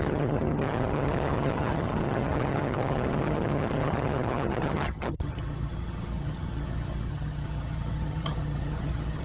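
Wind buffeting the microphone of a motorboat running at speed. About halfway through, the sound cuts off abruptly and is replaced by the steady low drone of the boat's outboard motor, with much less wind.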